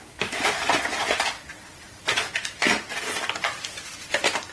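Matchboxes being handled and picked through: scattered light clicks, rustles and small knocks, the sharpest about three seconds in.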